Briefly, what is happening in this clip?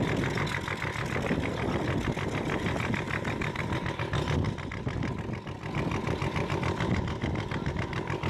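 Boat engine running steadily, with a steady whine on top of its rapid firing.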